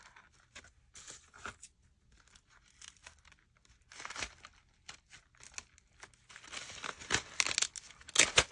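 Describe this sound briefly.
Paper and plastic packaging rustling and crinkling as handmade craft items are unwrapped and handled, in short scattered rustles.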